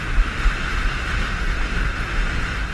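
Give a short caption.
Wind buffeting the microphone as a low rumble that swells and eases, over the steady running of a small motorboat's outboard engine under way.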